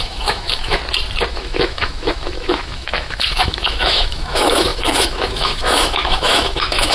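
Close-miked chewing with many crisp crunches and wet mouth clicks. A denser, louder stretch of crunching comes about two-thirds of the way in as more food is taken into the mouth.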